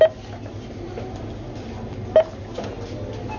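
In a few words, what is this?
checkout scanner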